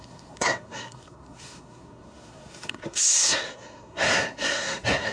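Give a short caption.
A man breathing hard through a set of barbell Jefferson curls.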